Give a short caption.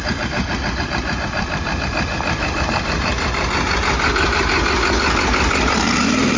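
Turbo-diesel engine of a hot-rodded vintage Ford tractor, running through a straight stack and revved hard in short bursts.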